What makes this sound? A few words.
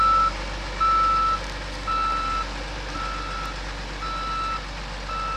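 backup alarm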